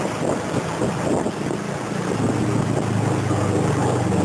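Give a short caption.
Wind rushing across a handheld camera's microphone over street noise, a steady roar with no distinct events.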